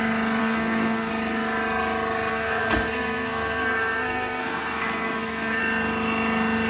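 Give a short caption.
Hydraulic baler's power unit, its electric motor and pump running with a steady hum.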